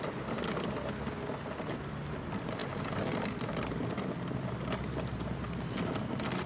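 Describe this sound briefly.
Wooden-wheeled hand cart (Leiterwagen) rattling as it is pulled over asphalt.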